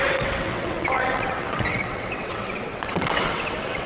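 Court shoes squeaking on a badminton court floor a few times, with scattered sharp taps over the low noise of the hall.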